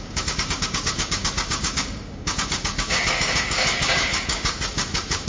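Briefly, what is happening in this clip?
Air-over-hydraulic pump of a collision-repair frame-straightening bench running with a rapid pulsing hiss as it tensions the pulling chains.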